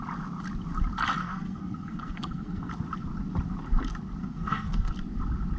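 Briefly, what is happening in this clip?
Small outrigger boat on the sea: steady water noise around the hull.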